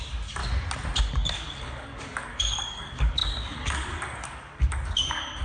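Celluloid-type table tennis balls clicking off rackets and the table during a rally, a quick irregular run of hits, several with a short high ringing ping.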